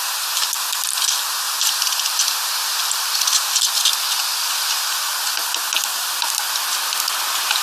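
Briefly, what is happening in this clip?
Irregular sharp taps and clicks, often in quick clusters, of a great tit pecking and hammering at sunflower seeds on a bird-feeder tray, over a faint steady hiss.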